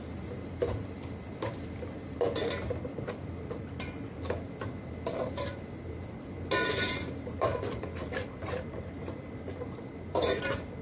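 Metal spoon stirring a wet onion-tomato masala in a metal pot, scraping the pot and clinking against its side in short sharp strokes.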